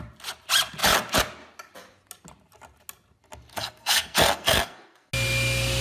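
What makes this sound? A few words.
power drill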